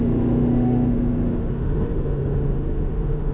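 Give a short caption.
2013 Camaro ZL1's supercharged 6.2-litre V8 with Kooks long-tube headers, catless mid-pipes and stock NPP exhaust, heard first at the exhaust tips as a steady low drone while the car rolls along.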